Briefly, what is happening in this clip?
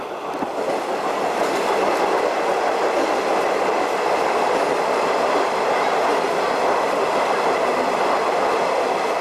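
Running noise of a JNR 50-series passenger coach heard through its open window: a steady rush of wheels on rail, passing through a tunnel.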